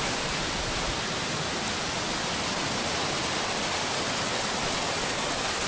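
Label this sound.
waterfall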